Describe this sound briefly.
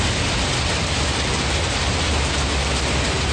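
Electric arc welding on a steel stand frame: a steady crackling hiss with a low hum underneath.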